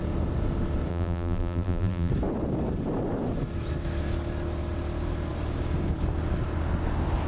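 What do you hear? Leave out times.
Motorcycle engine running at cruising speed, with wind buffeting the microphone.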